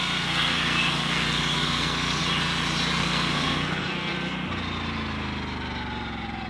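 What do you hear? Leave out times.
Lucas Mill portable sawmill running, its gasoline engine driving the circular blade as it saws through a log.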